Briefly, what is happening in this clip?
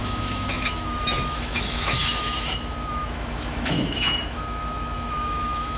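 Diesel engines of heavy tow trucks running steadily, with a few sharp metallic clanks.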